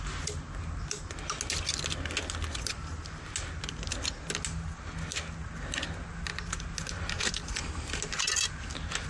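Irregular small metallic clicks and rattles as the folding frame hinge of an Aventon Sinch e-bike and its latch plate are handled and pushed back together, over a steady low hum.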